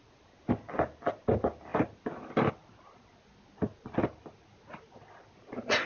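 Short, faint rustles and taps from a baby handling a paper tissue box and pulling out tissues: a quick irregular run in the first three seconds, then a few scattered ones.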